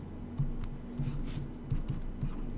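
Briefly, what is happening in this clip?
A stylus writing on a pen tablet: faint, irregular taps and scratches of the pen tip on the surface, over a low steady hum.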